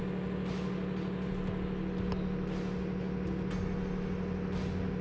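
A vehicle engine idling: a steady, unchanging low drone.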